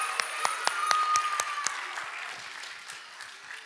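Audience applauding, the clapping dense at first and then thinning out and fading over the last couple of seconds.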